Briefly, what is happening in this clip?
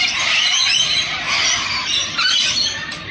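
A flock of corellas and cockatoos screeching, many harsh overlapping calls at once.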